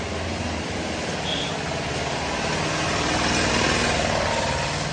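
Steady street traffic noise with a vehicle engine running close by. Around the middle, liquid poured over the chaat mix on the hot flat iron griddle adds a brighter sizzle.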